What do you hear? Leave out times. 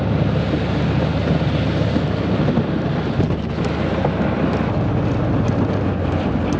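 Loud, steady vehicle rumble and rushing noise from a jet ski being towed across pavement by a pickup truck.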